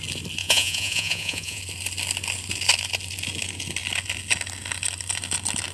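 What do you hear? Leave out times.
Hydrogen peroxide fizzing and crackling with many tiny pops as it foams up over a blood-engorged tick. The foaming is the peroxide reacting with the tick's blood.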